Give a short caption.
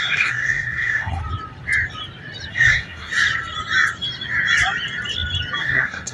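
Many birds calling and chattering, a dense run of short calls without a break, with a few soft low thumps among them.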